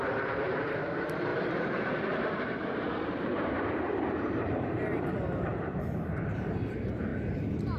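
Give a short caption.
Jet engine noise from a formation of four military jets flying overhead, a loud, steady rushing sound throughout, with people's voices over it.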